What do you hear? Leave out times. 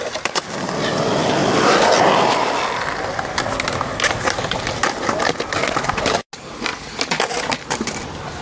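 Skateboards on asphalt and concrete: wheels rolling.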